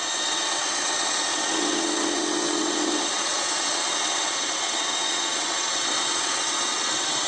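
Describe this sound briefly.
CNC milling machine spindle running a single-lip carbide cutter, milling a radius into a small carbon-steel part. It is a steady, many-toned machine whine that starts suddenly.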